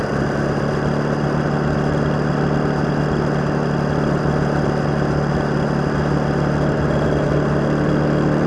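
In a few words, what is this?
motorcycle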